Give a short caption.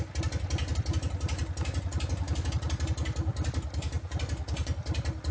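A Harley-Davidson 80 cubic inch Evolution V-twin engine running on a road test after repairs, its firing pulses steady and loud.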